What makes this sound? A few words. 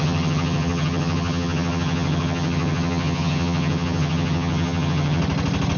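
boat engine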